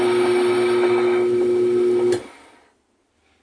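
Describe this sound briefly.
General Electric washing machine's drive motor running, turning the transmission pulley by its belt, with a steady hum and a steady whine.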